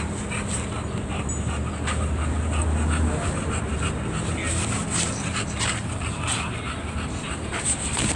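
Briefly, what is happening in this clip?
An English bulldog breathing close to the microphone.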